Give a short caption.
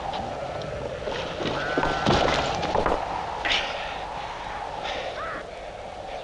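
Wind moaning steadily, rising and falling, with sheep bleating now and then.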